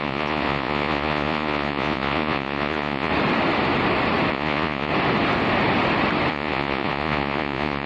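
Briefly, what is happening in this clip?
Steady, loud rushing of a waterfall, a cascade dropping through a chain of small pools into a white-water mountain stream in a rocky gorge.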